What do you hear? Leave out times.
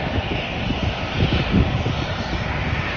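ANA narrow-body jet airliner's turbofan engines running steadily as it rolls along the runway, a continuous jet roar with a hissing edge.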